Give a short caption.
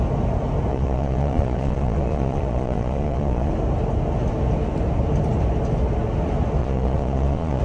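Steady cabin noise of a Scania Omnilink city bus cruising at motorway speed: a low engine drone mixed with tyre and road noise.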